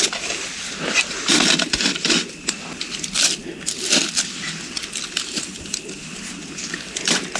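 Irregular crinkling and scraping as peppers are pushed down into glowing campfire embers and the coals and ash are worked around them, with a couple of sharp clicks.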